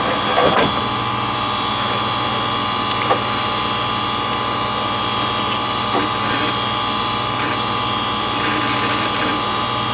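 Dell OptiPlex GX110 desktop computer running steadily through its boot, its fans and hard drive making a constant hum with a steady whine. A sharp click comes about a second in, with a few faint ticks later. The drive sounds fine, with no clicking.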